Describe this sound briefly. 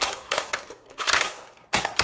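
Two Nerf Strongarm foam-dart revolver blasters being primed and fired over and over.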